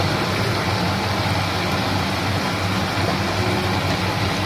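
Jalebis frying in medium-hot oil: a steady, even sizzle.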